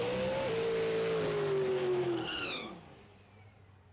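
Fox-body Mustang drag car doing a burnout: the engine held at high revs while the rear tires spin and squeal, with a quick rev up near the end before the throttle is lifted about three seconds in and the sound drops away.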